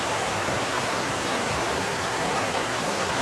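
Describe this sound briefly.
Mountain stream rushing over rocks through white-water rapids: a loud, steady, even rush of water.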